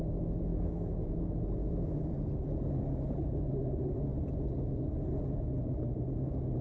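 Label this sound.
outboard motor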